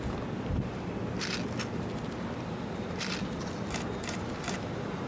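Distant, steady low rumble of the Boeing 747 Shuttle Carrier Aircraft's four jet engines on its takeoff roll, with a few short sharp clicks nearby.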